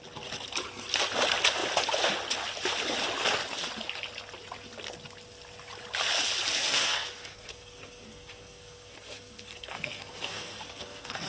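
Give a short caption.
African elephant browsing in dry bush: leaves rustle and twigs snap in irregular bursts.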